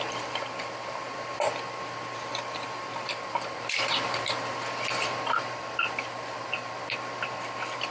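Spatula scraping thick cheesecake batter out of a blender jar: faint scrapes and light clicks, with one sharper click about one and a half seconds in and a few more around four seconds.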